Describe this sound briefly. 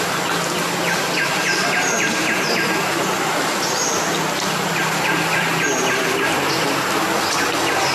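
Forest ambience: a steady insect hiss under repeated bird calls.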